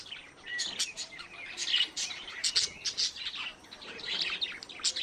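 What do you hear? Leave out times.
Many small cage birds chirping together: dense, short, high chirps throughout.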